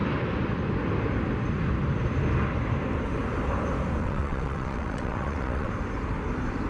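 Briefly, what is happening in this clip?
Airbus A321's CFM56 turbofan engines at takeoff power.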